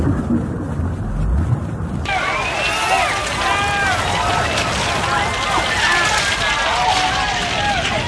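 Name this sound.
crowd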